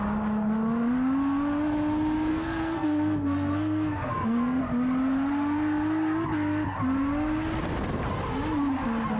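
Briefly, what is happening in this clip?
Car engine revving hard through a drift run, its pitch climbing and falling again and again as the throttle is worked, with tyres squealing and skidding.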